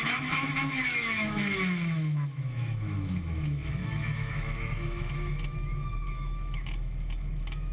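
Compact touring race car engines at the track. One car's engine note falls steadily in pitch over the first three seconds or so, as it passes or slows, then engines keep running at a lower, steady pitch.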